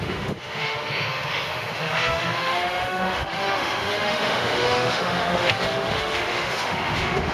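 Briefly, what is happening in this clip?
Radical SR1 race cars passing at speed, their high-revving engines climbing in pitch through the gears and falling away, over several passes.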